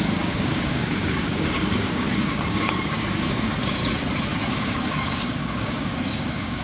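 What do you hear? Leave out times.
Steady low rumble of a motor vehicle, slowly fading.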